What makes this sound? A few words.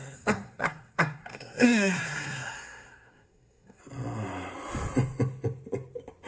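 man's voice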